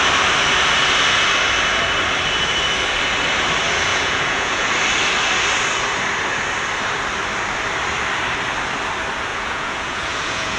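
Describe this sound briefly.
Airbus A330-200's twin jet engines running at taxi idle as the airliner rolls past.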